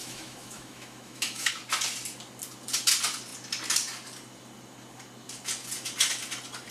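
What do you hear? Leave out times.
Dishes and kitchen utensils being handled, in short, irregular clinks and clatters.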